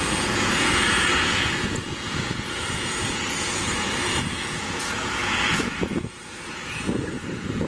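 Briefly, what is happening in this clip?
Airbus A320-family twin-jet airliner taxiing, its jet engines at idle.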